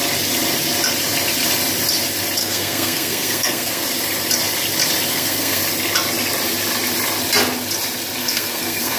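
Potato wedges sizzling in hot oil in a steel karahi while a metal spatula stirs them, scraping and clicking against the pan every second or so, with one louder knock about two-thirds of the way through. The potatoes are being sautéed for a fish curry.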